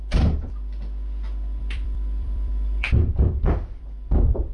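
A single thud about a third of a second in, then a quick run of knocks and thumps from about three seconds on, over a steady low hum.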